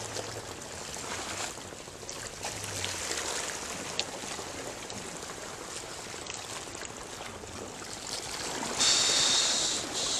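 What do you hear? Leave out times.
Small waves lapping and washing against shoreline rocks, rising and falling in gentle swells.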